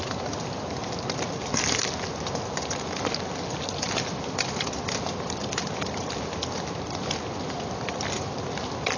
Ottignies-Louvain-la-Neuve, Belgique - Snow melting
At the end of the day, the snow is melting below a majestic beech tree. Recorder hidden in a hole, into the tree, and abandoned alone.
Very discreet : Long-tailed Tit, Common Wood Pigeon, European Green Woodpecker.